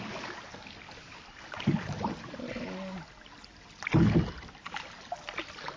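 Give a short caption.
Small boat being paddled through floodwater.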